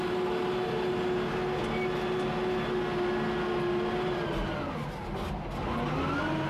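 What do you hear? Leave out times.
A W20 wheel loader's diesel engine running steadily at working revs.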